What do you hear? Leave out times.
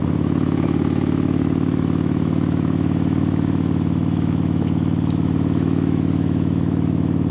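An engine running at a steady speed: a constant, loud, low drone with no change in pitch.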